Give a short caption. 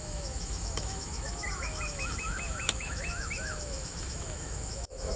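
Field insects trilling steadily in a high, finely pulsing drone, with birds calling over it.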